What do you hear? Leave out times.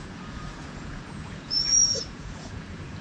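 A dog whining.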